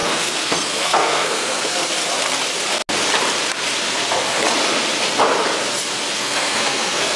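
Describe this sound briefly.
Water running and spraying steadily onto a wet stainless steel work table, with irregular wet scrapes, slaps and knocks as large squid mantles are scrubbed by gloved hands.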